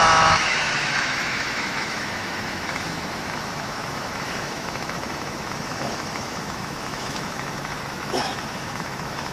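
A steady, even humming tone stops under half a second in, leaving faint open-air background hiss with no clear event.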